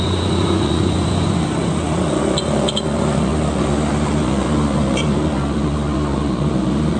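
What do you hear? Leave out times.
Diesel cargo truck engine running steadily as it climbs a hill past the camera and pulls away.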